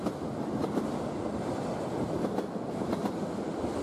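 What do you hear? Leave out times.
Freight train of autorack cars rolling steadily past: a continuous rumble of steel wheels with the clickety-clack of wheels passing over rail joints.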